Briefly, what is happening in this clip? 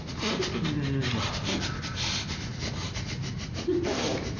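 Rubbing and scraping handling noises, with short muffled groans from a man gagged with tape.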